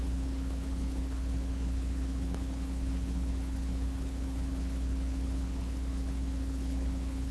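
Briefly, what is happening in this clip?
Steady low electrical hum, a few constant tones over faint hiss, with no kart engine sound.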